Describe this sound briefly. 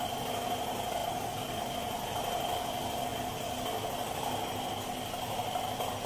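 Paint spray gun hissing steadily as it sprays metallic colour, fed by an air compressor running steadily under it.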